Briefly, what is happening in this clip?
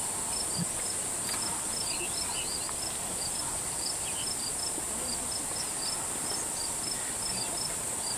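African buffalo bellowing in distress as lions hold it.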